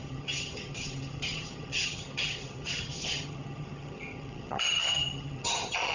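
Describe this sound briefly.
Dishes and utensils knocking and clinking as someone works at a kitchen counter.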